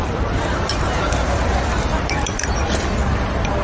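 Eatery ambience: a steady low hum under faint background chatter, with a few light clinks of tableware, one about a second in and a quick cluster of three around the middle.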